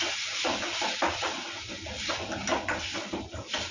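Tomatoes sizzling as they fry in desi ghee in a stainless steel pan, with a metal spatula scraping and clinking against the pan again and again as they are stirred.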